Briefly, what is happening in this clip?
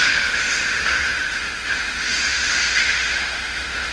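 Ice hockey play on an indoor rink: skates scraping the ice over a steady low hum.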